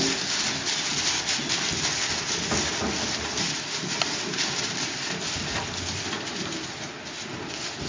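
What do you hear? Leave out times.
Straw rustling and crunching under small hooves as newborn lambs move about a straw-bedded pen.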